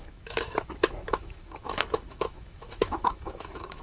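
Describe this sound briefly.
A run of light clicks and taps from the wheel and balancer parts being handled as the wheel is set up for balancing.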